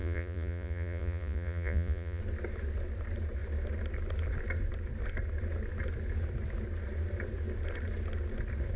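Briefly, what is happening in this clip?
Wind buffeting the microphone of a camera on a moving mountain bike, a loud, steady, heavy rumble, with scattered short clicks and knocks from the bike rattling over rough ground.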